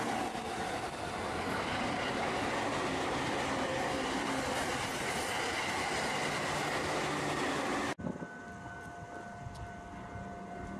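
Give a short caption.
Passenger trains running past close by: loud, steady wheel-on-rail noise with some clatter from an E257 limited express and a green-and-orange-striped commuter train.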